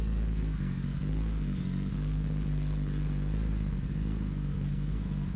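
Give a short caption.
Kawasaki ZX-10R's inline-four engine idling loud and steady through a short exhaust can.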